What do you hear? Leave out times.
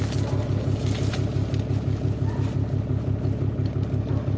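An engine idling steadily nearby.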